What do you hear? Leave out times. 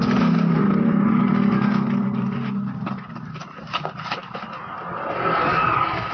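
Clear plastic wrap crinkling and tearing as it is pulled off a desktop computer case, with sharp crackles throughout.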